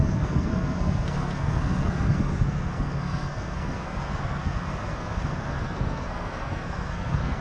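Wind buffeting a cycling camera's microphone as the bicycle rides along an asphalt road, a steady low rumble and rush with no break.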